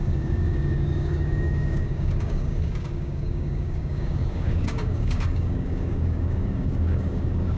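MAN Lion's City Hybrid city bus running, heard from on board: a steady low drone of the drivetrain, with a faint whine rising slowly in pitch in the first couple of seconds. A few short rattling clicks about five seconds in.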